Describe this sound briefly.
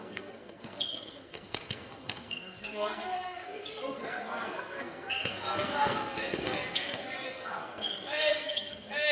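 Korfball play in a large sports hall: players' voices calling in the echoing hall, with the ball bouncing on the floor and short high squeaks scattered throughout.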